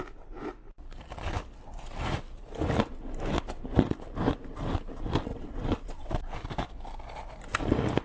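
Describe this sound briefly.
Close-up biting and chewing of soft, porous ice chunks.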